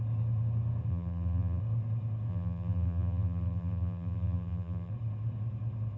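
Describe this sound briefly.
4x4 pickup truck engine idling with a steady low note.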